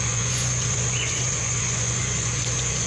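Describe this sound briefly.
Steady high-pitched insect drone, with a low steady hum beneath it. Short chirps come now and then, about five in all, and there are a couple of faint clicks.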